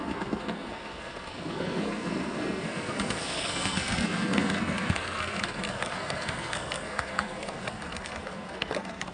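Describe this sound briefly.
OO gauge Bachmann USA Dock Tank model steam locomotive running on the layout with three coaches: motor hum and wheels clicking over the rail joints.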